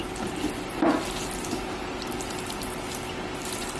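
Wooden chopsticks mixing sauced buckwheat noodles in a ceramic bowl, with soft wet squishing. One sharp tap about a second in.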